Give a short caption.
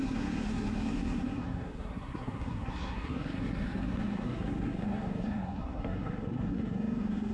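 Jawa motorcycle's single-cylinder engine running under way, with wind noise.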